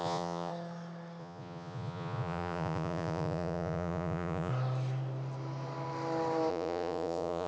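Cars passing at speed along a race circuit straight, three in turn, each engine note swelling as it approaches and falling in pitch as it goes by.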